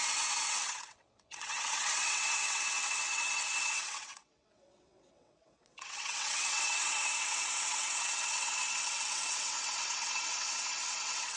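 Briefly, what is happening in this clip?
Cordless 12-inch mini chainsaw's electric motor and chain running freely, with no cutting, in three runs.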